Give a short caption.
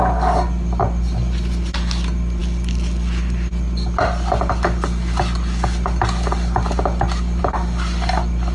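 Kitchen handling sounds on a wooden table.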